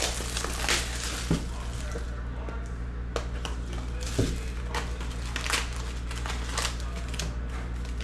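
Plastic shrink-wrap crinkling and a cardboard trading-card hobby box being opened, then its foil packs handled: an irregular string of crackles and taps, with a sharp snap about a second in.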